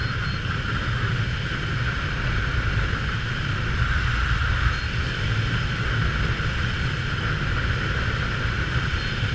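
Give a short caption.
Steady wind rushing over a helmet-mounted camera microphone during a parachute canopy descent.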